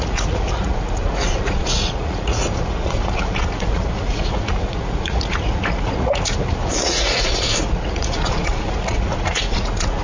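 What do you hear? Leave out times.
Close-miked eating sounds: biting and chewing soft, saucy braised lamb intestine, with many small wet mouth clicks and smacks.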